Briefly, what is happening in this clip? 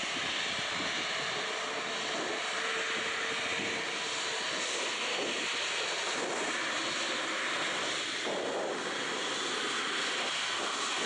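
Airbus A330-300's twin turbofan engines running at low taxi power as the airliner taxis, a steady jet hiss and whine that keeps an even level throughout.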